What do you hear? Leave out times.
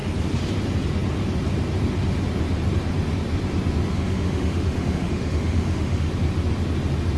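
Steady low road rumble of a car driving on a wet road, heard from inside the car.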